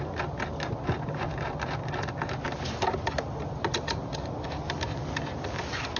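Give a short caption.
Scattered clicks and light knocks of hard plastic engine-bay trim on a BMW E46 being handled: the engine cover is pressed into place and a screwdriver works the fasteners of the cowl panel.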